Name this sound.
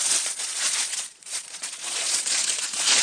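plastic bag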